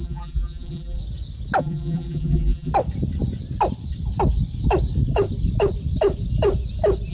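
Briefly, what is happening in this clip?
Watercock calling.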